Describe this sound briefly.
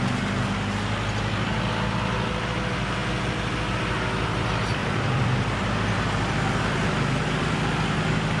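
Tractor engine running.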